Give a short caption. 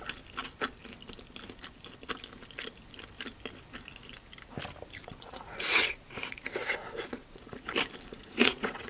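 Close-miked eating of spicy hand-pulled wide wheat noodles: irregular wet chewing, smacking and mouth clicks.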